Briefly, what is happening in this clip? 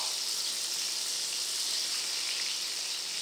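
Prawns shallow-frying in hot mustard oil in a nonstick pan: a loud, steady sizzle.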